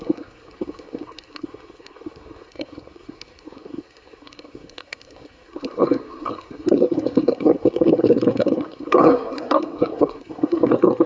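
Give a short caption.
Underwater sound picked up by an action camera in its housing while snorkeling over a coral reef: a muffled water hush sprinkled with many small sharp clicks over a faint steady hum.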